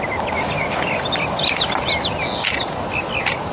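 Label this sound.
train horn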